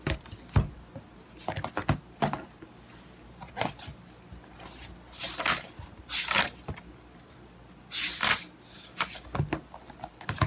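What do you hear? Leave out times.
Paper planner pages being flipped and notebooks handled on a desk.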